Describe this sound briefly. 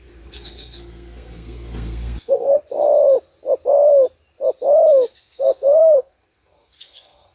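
Spotted dove cooing loud and close: short deep coos in phrases of two to five.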